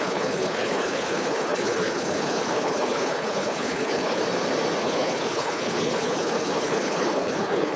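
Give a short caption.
Radio-controlled model trucks and tractors driving: a steady whirring rumble of small motors and gearboxes.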